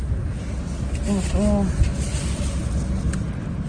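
Plastic produce bags rustling as groceries are taken out of a shopping cart, over a steady low rumble of wind on the microphone. A woman's voice murmurs a couple of syllables about one and a half seconds in.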